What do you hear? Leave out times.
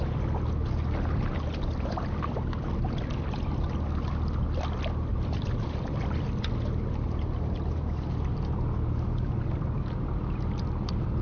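A sit-on-top fishing kayak being paddled across calm sea: small paddle splashes and water lapping at the hull over a steady low rumble.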